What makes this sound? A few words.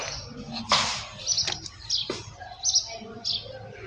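bird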